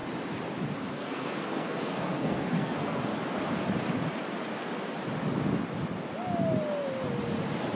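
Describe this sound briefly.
Ocean surf breaking and washing up the sand in a steady rush, with wind buffeting the microphone.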